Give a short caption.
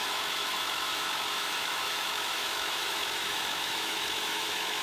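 Milwaukee M12 Fuel Stubby 1/2 in. cordless impact wrench hammering steadily as it drives a long screw into wood.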